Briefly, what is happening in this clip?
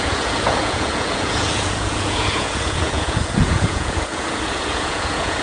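Steady road-traffic noise with a low engine hum.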